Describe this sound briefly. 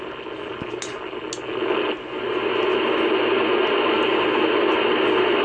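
Steady hiss of static from a Kenwood TS-2000 receiver in upper sideband on the 80-metre band. It is electrical interference from a running dishwasher, strong enough to read about S7 on the S-meter.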